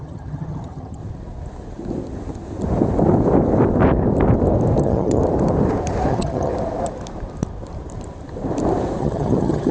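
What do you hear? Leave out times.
Skis sliding and scraping on packed snow during a downhill run, swelling and fading several times, with wind on the microphone.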